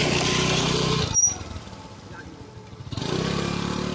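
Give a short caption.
Small two-wheeler engines, a motorcycle and a scooter, passing close by one after another on a rough track. Each swells up and fades away.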